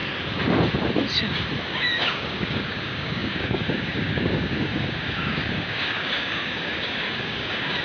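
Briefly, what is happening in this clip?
Gusty typhoon wind buffeting the phone's microphone.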